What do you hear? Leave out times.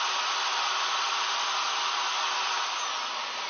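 Corded electric drill spinning a spring-loaded cylinder hone at high RPM inside an engine block's cylinder bore, a steady whine with the grinding rush of the abrasive on the cylinder wall.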